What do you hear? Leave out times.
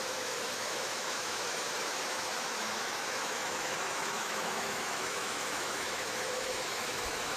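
Several model trains running on floor-laid track: a steady whir and rumble of wheels and motors.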